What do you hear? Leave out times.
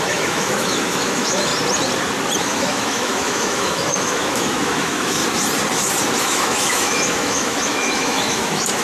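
Outdoor ambience.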